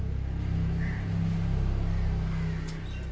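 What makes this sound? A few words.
vehicle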